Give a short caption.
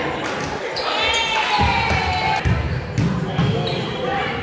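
Volleyball rally in a large gym: several sharp slaps of hands hitting the ball.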